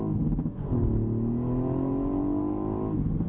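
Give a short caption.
Ford Fiesta ST Mk8's 1.5-litre turbocharged three-cylinder engine at full throttle, heard from inside the cabin.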